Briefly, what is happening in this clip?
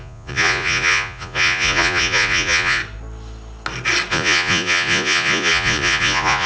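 A metal hand file rasping across a walnut spoon blank.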